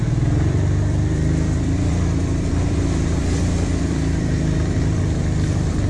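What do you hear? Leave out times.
Kawasaki Brute Force 750 ATV's V-twin engine running steadily at low trail speed, heard close up from the rider's seat.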